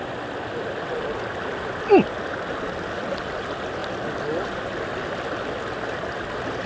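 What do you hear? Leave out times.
Shallow stream running over pebbles and rocks in a steady rush.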